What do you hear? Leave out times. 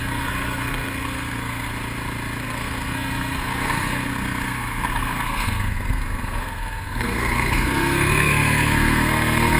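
Quad ATV's engine running under throttle while riding over sand, its pitch rising and falling with speed.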